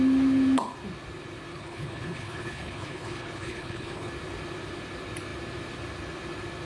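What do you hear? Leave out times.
Steady hum of a household appliance or air-conditioning unit, an even hiss with a low steady tone.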